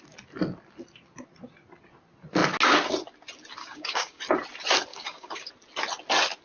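Close-miked eating sounds: a mouthful of burger being chewed. From about two seconds in come a string of loud, crackly paper rustles as a burger in its paper wrapper is handled and opened.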